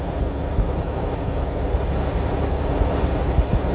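Steady low rumble of engine and road noise inside a moving truck cab, with a brief bump near the end.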